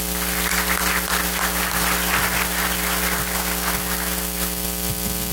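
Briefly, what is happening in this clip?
Steady electrical mains hum in the microphone feed.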